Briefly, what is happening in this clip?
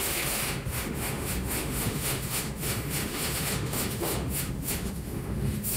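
Omega boar-bristle shaving brush swirled against shave-stick soap on the face to build a lather: a faint, steady bristly rubbing made of quick brush strokes.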